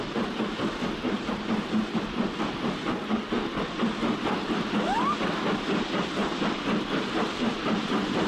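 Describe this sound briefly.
Model steam locomotive sound.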